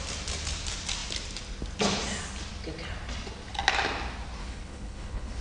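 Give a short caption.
A small dachshund's claws and paws tapping faintly on a bare wooden floor as it trots across a large hall. A woman's voice calls out briefly a few times.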